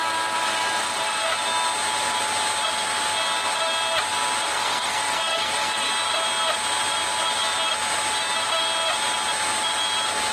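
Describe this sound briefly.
Electric router in a router table running steadily, with a constant high whine.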